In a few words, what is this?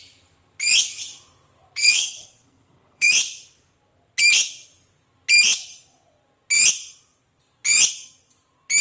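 lovebird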